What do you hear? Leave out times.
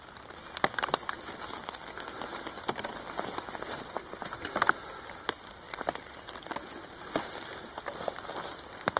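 Light, irregular pattering and crackling of rain drops on plastic carrier bags and fallen leaves.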